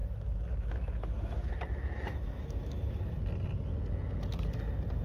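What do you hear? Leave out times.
Electric drive motor and gearbox of an Axial SCX10 III Gladiator RC rock crawler whining as it crawls over rocks, the pitch wavering up and down with the throttle, with a few light clicks of tyres and chassis on stone.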